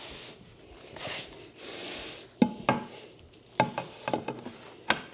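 Rustling and scraping as hardwood flooring planks are handled and slid over paper underlayment, then several sharp wooden clacks as a plank is knocked and fitted into place.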